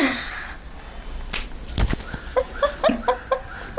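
People bursting into laughter: a breathy falling gasp at the start, then a rapid staccato laugh of short 'ha' pulses, about five or six a second, through the second half. Two sharp smacks come near the middle.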